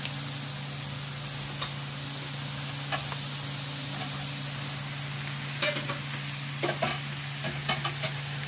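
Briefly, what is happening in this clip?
Taco meat frying on a comal, a steady sizzling hiss over a low hum.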